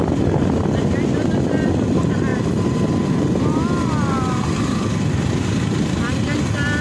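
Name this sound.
motorcycle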